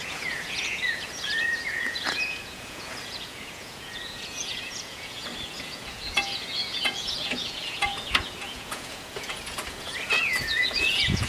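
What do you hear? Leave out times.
Small birds chirping and singing in short, varied phrases over steady rural background noise.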